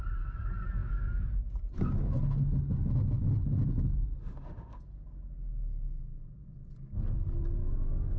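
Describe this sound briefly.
A car braking hard with its ABS and ESP disabled.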